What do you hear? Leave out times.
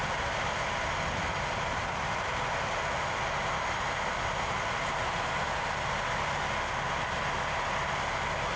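Steady engine noise of idling emergency vehicles, with a constant faint hum.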